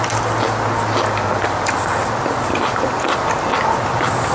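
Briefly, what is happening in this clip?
Close-miked chewing and mouth sounds of someone eating a raw salmon salad.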